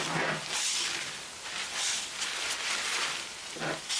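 A cloth rubbing over a plastic headlight lens, polishing it with fine abrasive compound, in a run of short swishing strokes about a second apart.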